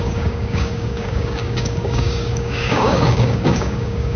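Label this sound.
bag zipper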